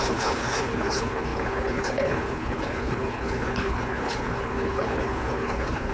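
Close-up chewing and wet mouth clicks of a person eating by hand, over a steady background hum; a sharp click comes about one and a half seconds in and another near the end.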